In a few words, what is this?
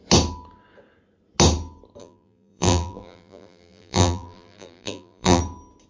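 hammer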